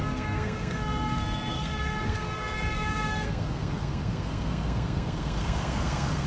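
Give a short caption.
Steady traffic on wet, slushy streets, with car horns honking: a few short honks.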